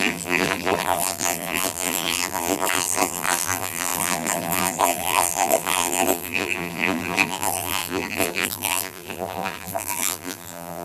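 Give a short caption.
Close-miked chewing and crunching of Sichuan-style tangsuyuk, the crispy batter of the fried pork crackling in many quick irregular crunches.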